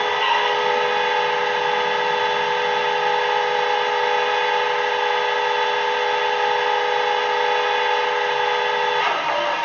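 Diesel engine idle sound of a BR 218 locomotive, played by an ESU LokSound 5 sound decoder through the model's small speaker. It is a steady, even hum that changes and grows louder near the end as the engine sound picks up.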